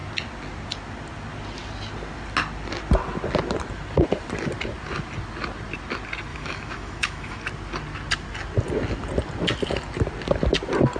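A utensil clicking and knocking against a plastic bowl as a wet rice-noodle salad is handled and mixed. The clicks are scattered, with one louder knock about three and a half seconds in and a quick run of clicks near the end.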